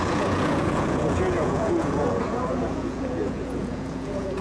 Bytom, Poland - Chat and trade off the market
People hanging around, chatting and trading in a no-vending zone. Binaural recording.
10 August, 11:16